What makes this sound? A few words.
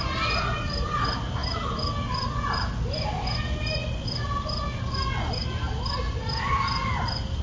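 cricket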